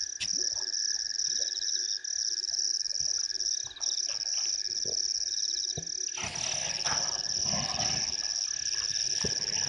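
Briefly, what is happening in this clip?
A steady night chorus of frogs and insects, with one shrill high band and a lower continuous trill.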